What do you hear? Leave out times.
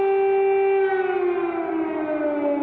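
Air-raid siren sounding an air-raid warning.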